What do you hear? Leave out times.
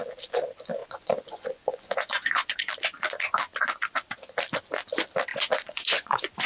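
Close-miked chewing and crunching of a snack.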